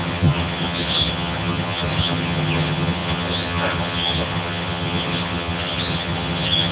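Insects buzzing in one steady, high-pitched, unbroken drone, with a few faint short chirps over it.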